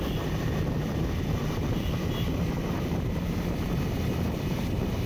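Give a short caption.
Yamaha MT-15's single-cylinder engine running at a steady cruising pitch, under heavy rushing wind and road noise on the microphone.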